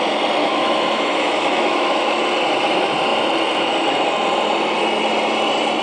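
Steady whirring of the small electric drive motors and gearboxes of 1:16 scale RC military models running, fading out near the end.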